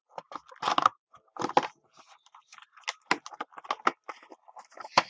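Packaging of a 2014 Bowman Sterling football card box being handled and opened by hand: irregular crinkles, tears and clicks of wrapper and cardboard, with one sharp snap near the end.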